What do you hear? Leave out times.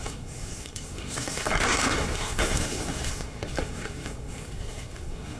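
Hands scooping loose potting mix into a black plastic pot and pressing it down over a buried bulb: crumbly rustling and crackling of soil against hands and the pot.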